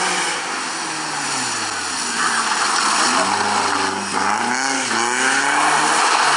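BMW E36 rally car engine revving up and down: the revs fall, then climb again from about two and a half seconds in, with quick lifts and climbs near the end, getting louder as the car approaches.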